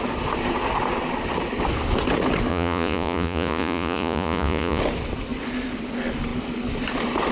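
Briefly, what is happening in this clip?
2021 Specialized Stumpjumper Evo mountain bike rolling down steep rock: tyres grinding and bumping over sandstone with frequent sharp knocks and rattles from the bike, over a steady rumble of wind on the chest-mounted microphone.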